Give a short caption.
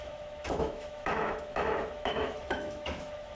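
Cleaver chopping roast lamb on a wooden cutting board.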